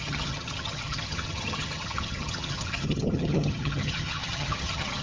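Steady trickle of running water from a koi pond, with a brief low rumble about halfway through.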